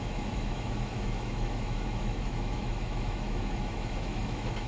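Steady low rumble of a ferry's engines and hull vibration, heard inside a passenger cabin.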